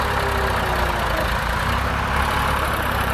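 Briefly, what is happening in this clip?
Farm tractor's diesel engine running under load as it hauls a loaded trolley through soft sand, its pitch rising and falling as the revs change.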